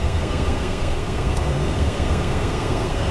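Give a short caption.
Airbus A320 cockpit noise while taxiing: a loud, steady low rumble from the idling jet engines and cockpit airflow, with a thin steady whine over it.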